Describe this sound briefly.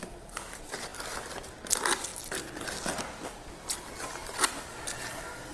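Crisp stacked potato chips crunching as they are bitten and chewed close to the microphone, with light clicks of chips being handled and stacked.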